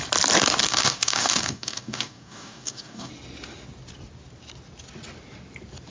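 A baseball card pack wrapper being torn open and crinkled, stopping about a second in, after which there is only faint handling of the cards.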